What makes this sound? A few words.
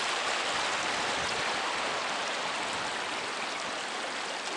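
stream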